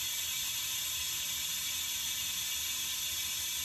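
Steady hiss with a low running hum from a diesel passenger train standing at the platform with its engines running.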